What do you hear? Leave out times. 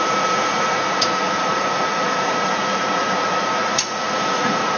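Okuma LB 200-6 CNC lathe powered up and standing by, giving a steady machine hum with several held tones.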